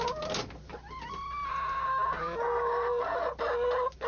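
Laying hens clucking in a coop: a few short clucks, then two long drawn-out calls, each held steady for a second or more.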